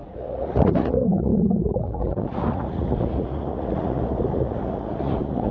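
Water rushing and splashing against a surfboard-mounted camera as the board rides through breaking whitewater, with wind buffeting the microphone. A loud splash and gurgle about a second in, then a steady rush.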